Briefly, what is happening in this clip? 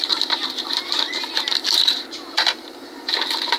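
Wrapped candies dropped one by one into a plastic tray: crinkling wrappers and sharp light clicks as the sweets land on the plastic and on each other.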